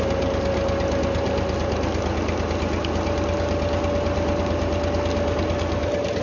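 Massey Ferguson 135 tractor engine running steadily under load, driving a sugarcane crusher through a long shaft, with a steady whine over the engine's rapid low throb.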